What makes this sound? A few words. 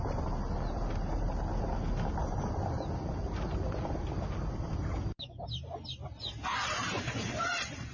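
chicken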